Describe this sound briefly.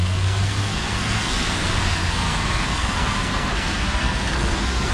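City traffic on a rain-soaked road.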